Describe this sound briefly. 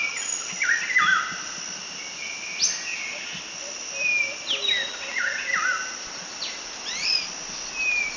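Birds chirping and whistling, many short sweeping calls one after another, over a steady high hiss.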